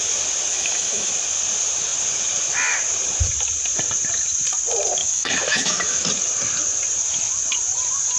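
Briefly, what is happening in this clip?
Crickets singing in one steady high drone over the low fizz of okra bajjis deep-frying in oil in an aluminium kadai.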